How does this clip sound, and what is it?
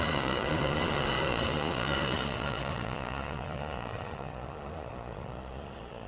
Sound effects > Vehicles
Train Sound 2025/12/01
Train sound, recorded 2025/12/01 on an iPhone 12 Mini I didn't catch the approach. One of these days I might try to go out there and wait with my mic ready to get a full recording, it's such a cool haunting urban sound
honk, horn, train, railroad